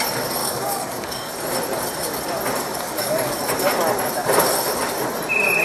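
Hooves of a team of draft horses stepping on packed dirt, against a steady murmur of crowd chatter.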